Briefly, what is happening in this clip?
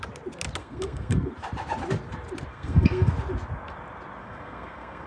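Racing pigeon cooing.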